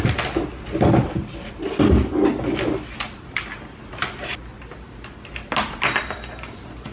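Handling sounds from a small desktop printer and its cables: a few thumps and knocks, the loudest about two seconds in, then lighter clicks and cable rattles. A faint, steady high tone starts about halfway through.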